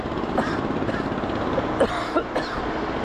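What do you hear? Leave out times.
Motorcycle riding slowly through town traffic: engine running, with steady wind and road noise on a handlebar-mounted camera.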